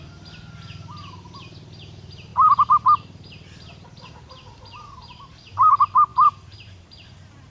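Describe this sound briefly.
Female zebra dove calling a male.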